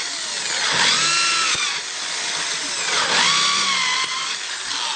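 Electric drill whining as its bit bores through wooden knife-handle scales. The motor pitch sags and climbs back twice, about a second in and about three seconds in, as the bit bites into the wood.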